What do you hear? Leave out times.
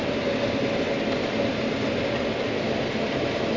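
John Deere 9500 combine running steadily while harvesting corn, heard from inside the cab: engine and threshing machinery with a few held tones over a constant rumble.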